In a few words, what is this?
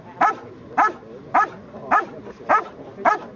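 dog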